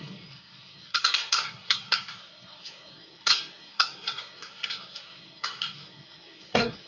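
A small cup and a wooden spatula clinking and knocking against a frying pan as tomato paste is added to the sauce and stirred in: a quick run of knocks about one and a half seconds in, a few spaced taps after, and two louder knocks near the end.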